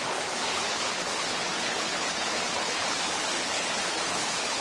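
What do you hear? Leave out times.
Dry Christmas tree burning fiercely, its needles and branches giving a dense, steady crackle and hiss of flames.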